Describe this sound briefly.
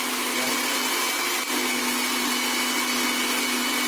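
Electric countertop blender running steadily, blending a thick corn fishing-bait mixture, with a constant motor hum and whine.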